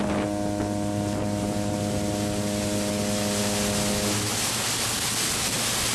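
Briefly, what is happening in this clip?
Motorboat's outboard motor running steadily, with wind buffeting the microphone over a constant rush.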